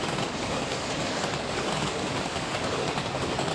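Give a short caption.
A long train passing close by: a steady, loud rush of wheels and cars on the rails.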